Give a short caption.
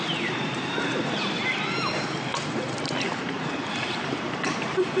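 Baby macaque crying in a string of high, falling squeals.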